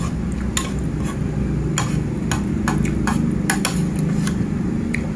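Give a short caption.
A metal spoon clinking and scraping against a plate during eating: a string of irregular light clicks, over a steady low background hum.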